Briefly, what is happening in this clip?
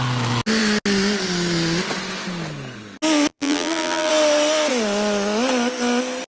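A rapid string of short clips of heavy diesel engines revving, from a JCB 3DX backhoe loader and a Mahindra tractor working under load, their pitch rising and falling, each clip cut off abruptly by the next.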